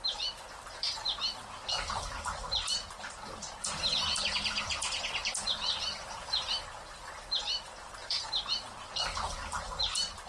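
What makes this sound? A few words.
hummingbird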